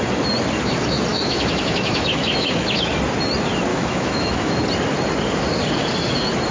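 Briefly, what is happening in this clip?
Fast, shallow river rushing steadily over rocks. Over it, small birds sing.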